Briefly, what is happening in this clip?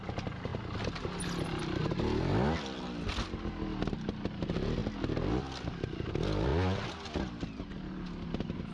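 Sherco trials motorcycle engine blipped over and over.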